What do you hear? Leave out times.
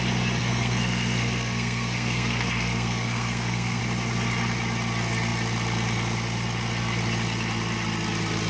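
Engine of a portable circular sawmill running steadily.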